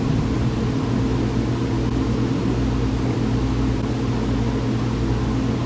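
Steady low mechanical hum with a faint hiss, the constant drone of household machinery in a carpeted room, with one faint short sound near the end.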